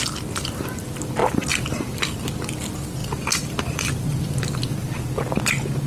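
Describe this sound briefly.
Close-up chewing and crunching of crispy fried pork.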